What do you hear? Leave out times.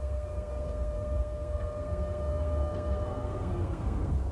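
Low rumble of a Paris TFS tram running along its track, heard from the driver's cab.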